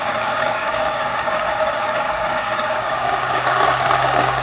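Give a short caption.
Large thrust bearing spinning freely after a hand spin, its five half-inch steel balls rolling in the grooved races. It makes a steady rolling rattle with several ringing tones held throughout.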